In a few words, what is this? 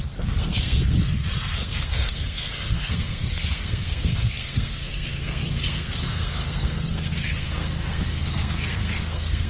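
garden hose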